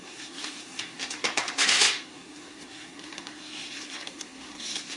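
Thin Bible pages being leafed through and turned, with a quick cluster of rustling flicks about two seconds in and softer page rustles near the end. A faint steady hum lies underneath.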